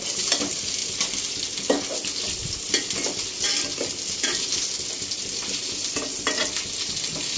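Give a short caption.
Oil sizzling steadily as fish pieces shallow-fry in a frying pan, with scattered clicks and scrapes of a spatula stirring in an aluminium pot.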